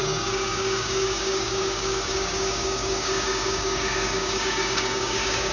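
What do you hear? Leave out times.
Thyristor-controlled DC motor drive and its DC motor running under load, a steady electrical hum with a fluttering mid-pitched tone. The load is being eased off, so the motor is slowly picking up speed.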